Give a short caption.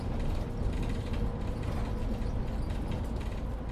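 Inside a Mercedes-Benz Citaro C2 Ü Hybrid city bus under way: the engine and Voith automatic transmission running steadily over road noise, with many small interior rattles and clicks.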